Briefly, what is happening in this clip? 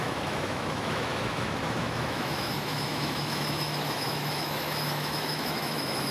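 A column of tanks and military vehicles driving past, a steady loud drone of engines and running gear.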